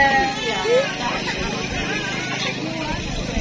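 People's voices: talking and chatter among a seated crowd, over a steady low hum.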